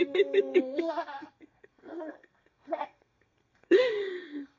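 Toddler laughing: a quick run of short giggles in the first second and a half, a couple of brief vocal sounds, then another loud laugh about four seconds in.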